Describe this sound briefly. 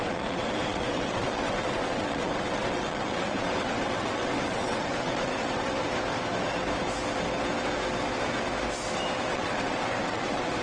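East Rail Line electric multiple-unit train running into the station, a steady rumble of wheels on track.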